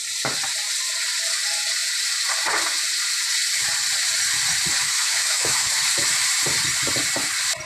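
Tomatoes and bell peppers sizzling loudly in hot oil in a honeycomb-textured nonstick wok, just tipped in, while a spatula stirs them with scrapes and knocks against the pan, coming thick and fast in the second half. The sizzle drops off suddenly near the end.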